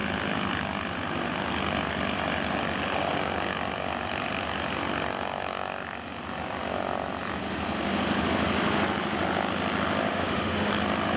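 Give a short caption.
Pitts S-1S aerobatic biplane's piston engine and propeller running hard through aerobatic manoeuvres.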